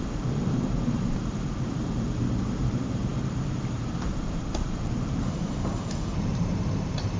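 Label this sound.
wire handling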